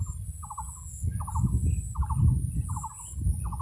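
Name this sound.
bird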